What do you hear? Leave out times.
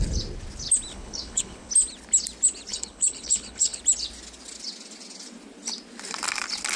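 Hand-cranked cast-metal meat grinder turning with a rhythmic grinding as it forces chocolate mush through its plate.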